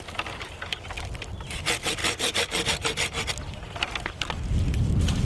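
Hand pruning saw cutting through a live apple branch in rapid back-and-forth strokes, the teeth rasping on the wood.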